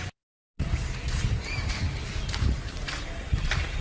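Footsteps on a hard tiled floor and paving, an irregular run of light clacks, broken near the start by a brief gap of total silence.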